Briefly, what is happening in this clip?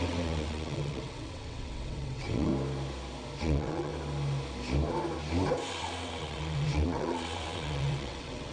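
A 2016 Ford Focus ST's turbocharged four-cylinder engine runs.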